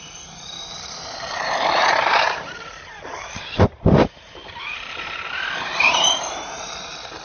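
Electric motor of a high-speed RC truggy whining as it drives past, twice, each pass swelling and fading with gliding pitch. Two sharp bangs about three and a half seconds in are the loudest sounds.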